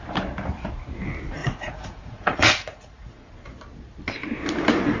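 Handling noise from a man moving around and touching a vacuum cleaner that is switched off: soft rustling and scraping, one sharp click about two and a half seconds in, and louder rustling near the end.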